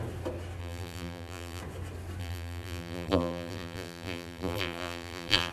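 Hands rubbing and working a Maytag dryer's drive belt off its spring-loaded idler pulley inside the cabinet, with a few sharp knocks of metal parts.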